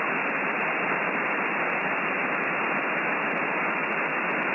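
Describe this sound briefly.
Shortwave radio static: a steady hiss with the treble cut off sharply, from an RTL-SDR receiver in upper-sideband mode on the 20-metre amateur band. It is the sound of an open frequency with nobody transmitting.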